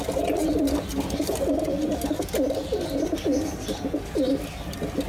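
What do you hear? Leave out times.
Domestic pigeons cooing in a loft: a close run of low, gliding coos, one after another and sometimes overlapping.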